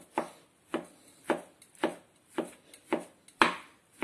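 Chef's knife chopping doktorskaya sausage into small cubes on a plastic cutting board: a steady run of knocks, about two a second, one a little louder past halfway.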